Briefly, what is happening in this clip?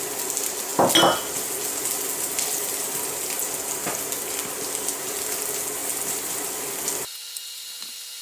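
Chopped onion and garlic frying in sunflower oil in a pan, sizzling, with a wooden spoon clicking and scraping against the pan as they are stirred.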